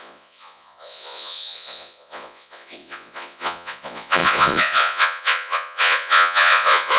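Aseel chickens flapping their wings, with a fast, loud run of wingbeats, about six a second, in the second half.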